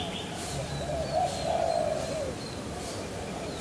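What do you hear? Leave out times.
Birds calling.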